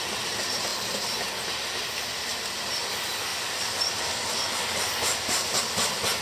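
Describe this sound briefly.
Freight train cars rolling past: a steady rumble and rattle of steel wheels on rail, with spells of rhythmic clicking as the wheels cross rail joints.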